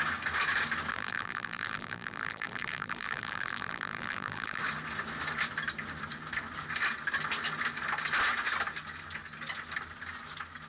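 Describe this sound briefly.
Suzuki Swift 1600 N2 rally car heard from inside its stripped cabin at stage speed: the four-cylinder engine runs hard under loud road noise and a constant clatter of rattles and knocks from the bare shell.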